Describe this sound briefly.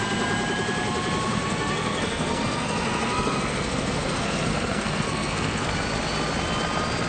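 Turbine engine of a twin-engine helicopter spooling up on the ground with its main rotor turning.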